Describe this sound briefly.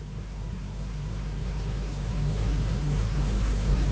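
Steady electrical hum and hiss from the microphone and sound system during a pause in speech.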